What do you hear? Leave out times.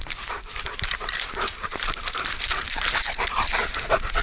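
Search dog panting fast and hard right against a harness-mounted camera's microphone, mixed with knocks and rubbing from its movement.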